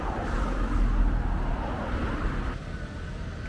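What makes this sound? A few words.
traffic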